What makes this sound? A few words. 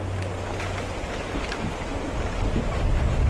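wind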